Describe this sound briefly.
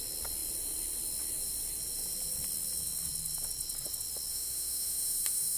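Steady night chorus of crickets and other insects, a continuous high chirring, with a few faint clicks.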